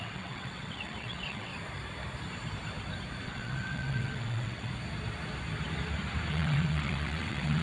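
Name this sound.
traffic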